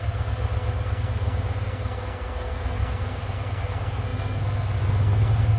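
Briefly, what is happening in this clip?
Toyota Land Cruiser rock crawler's engine running at low revs as it crawls over rock ledges.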